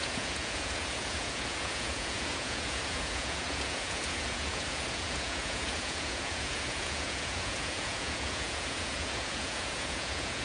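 Steady rain falling, an even hiss that does not change.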